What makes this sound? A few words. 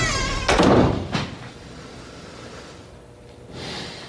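thumps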